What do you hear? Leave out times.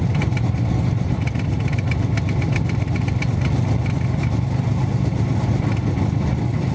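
Super stock race car's engine heard from inside the cockpit.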